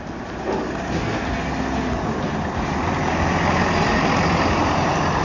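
A motor vehicle's engine running close by: a steady, loud rumble and rush of noise that builds up about a second in and then holds.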